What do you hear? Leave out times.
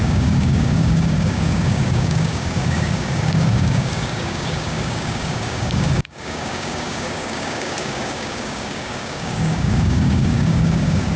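Heavy rain falling steadily, a dense hiss.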